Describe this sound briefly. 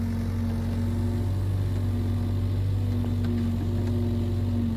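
Hitachi EX75UR excavator's diesel engine running under working load, its note dropping and rising as the hydraulics swing and work the clamshell grab bucket. A few sharp knocks sound as the grab handles the soil.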